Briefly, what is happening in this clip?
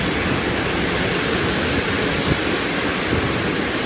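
Passenger coaches of an electric-hauled train rolling past on the track: a steady rumble of wheels on rails with scattered clacks over rail joints, easing off as the last coach goes by.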